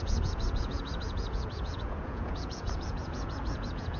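Rapid high-pitched chirping, about ten short pulses a second, in two runs broken by a brief pause about two seconds in.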